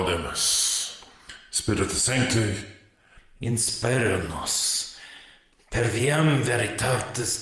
Speech > Solo speech
Creepy Latin Speech 1 Prayer or Summoning Mid Deep Voice
Mid deep voice saying random Latin words, praying, summoning, spell, chanting. Made for a story.
spooky, Gothic, sinister